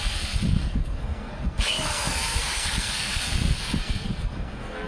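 Corded electric drill spinning a wire inside a metal EGR pipe, the wire scraping out carbon deposits. It runs in two bursts: the first stops under half a second in, the second starts abruptly about one and a half seconds in and stops about two and a half seconds later.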